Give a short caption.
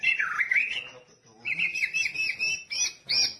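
White-rumped shama (murai batu) singing: a fast run of repeated short notes.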